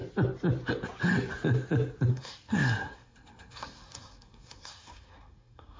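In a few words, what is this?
laughter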